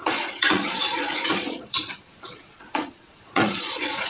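A metal spoon stirring liquid in a steel pot, scraping and clicking against the pot in irregular strokes.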